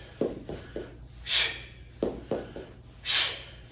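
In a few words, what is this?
breathing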